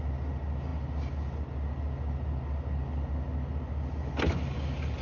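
Steady low hum of a vehicle's running engine heard from inside the cab, with one sharp click about four seconds in.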